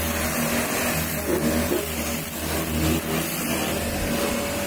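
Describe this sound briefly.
Pressure washer running steadily: its pump motor hums under the hiss of the water jet spraying against a car's body panels.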